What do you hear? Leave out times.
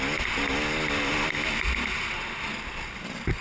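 Dirt bike engine revving up and down as it is ridden hard round a motocross track, its pitch climbing and dropping through the gears. Wind buffets the helmet-mounted microphone, with scattered sharp clicks throughout.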